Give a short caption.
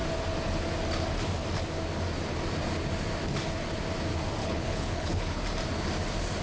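Walt Disney World monorail running at speed on the EPCOT line, heard from inside the cabin.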